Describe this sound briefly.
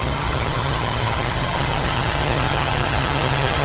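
Semi truck's diesel engine running steadily as the tractor-trailer drives slowly through shallow floodwater on the road, its tyres sloshing through the water. The sound grows slightly louder as it comes closer.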